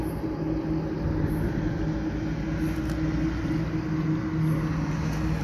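Steady low mechanical hum of a running engine or motor, with an unchanging drone throughout.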